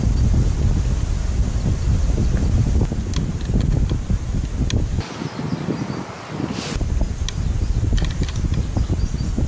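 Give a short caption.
Outdoor ambience among trees.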